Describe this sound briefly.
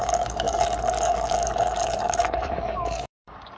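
Hydraulic fluid streaming and dripping from a loosened hose fitting on an excavator into a bucket, over a steady hum.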